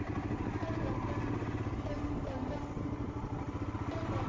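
Motorcycle engine running at low revs with an even, rapid pulse while the bike is ridden slowly.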